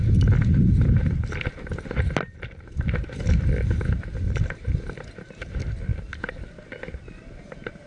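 Footsteps swishing through dry grass and old snow, mixed with wind buffeting the microphone, and a single sharp click about two seconds in.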